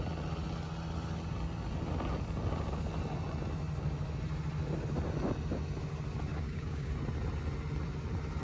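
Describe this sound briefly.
Mondial Wing 50i 50cc fuel-injected scooter engine running steadily at cruising speed, around 52–54 km/h and close to its top speed on the flat, with wind rushing over the microphone.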